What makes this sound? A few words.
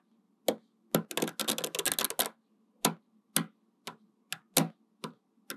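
magnetic balls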